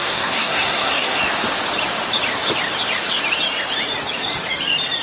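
Woodland ambience: small birds chirping in short, quick calls, more often in the second half, over a steady hiss that eases off slightly near the end.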